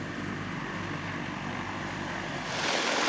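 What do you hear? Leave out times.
Sikorsky CH-53K King Stallion heavy-lift helicopter running on the ground with its rotors turning.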